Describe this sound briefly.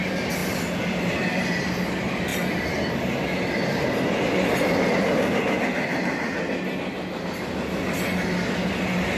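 Intermodal freight cars rolling past at speed.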